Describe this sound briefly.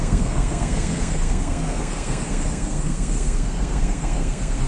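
Car driving fast through standing water on a flooded road, heard inside the cabin: a steady rush of water spray thrown from the tyres over a low rumble.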